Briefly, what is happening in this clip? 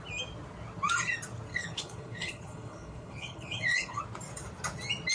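Close-up wet chewing and lip-smacking.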